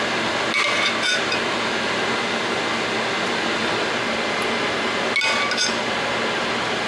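A metal spoon clinking against a stainless steel saucepan and plates while sauce is spooned out: two short groups of a few quick ringing taps, one about half a second in and one about five seconds in, over a steady background hum.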